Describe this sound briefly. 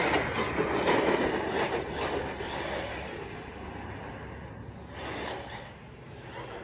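Team Corally Kagama RC truck running on a 4S battery across asphalt.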